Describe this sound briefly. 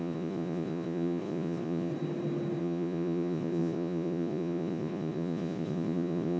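Cabin noise of an Airbus A320 jet on the ground.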